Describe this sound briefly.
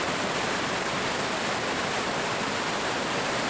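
Water of a small waterfall cascading over granite boulders, a steady rushing hiss.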